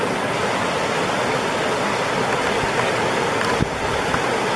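Fast-flowing shallow river rushing over a gravel bed in rapids, a steady rush of water. A brief knock about three and a half seconds in.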